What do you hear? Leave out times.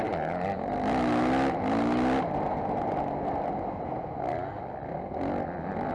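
Motocross dirt bike engine revving hard, the pitch climbing again and again as it accelerates and shifts gear, heard from a camera mounted on the bike, with wind rush and sharp knocks from the rough track.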